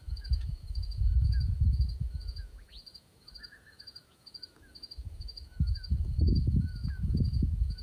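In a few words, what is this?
crickets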